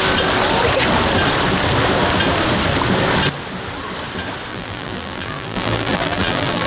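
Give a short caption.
Rushing, splashing water, an even hiss with faint voices of people in the background.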